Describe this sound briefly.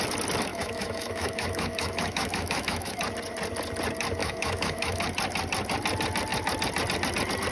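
Computerized embroidery machine stitching a design: a rapid, even clatter of needle strokes over a motor whine that steps up and down in pitch as the stitching speed changes.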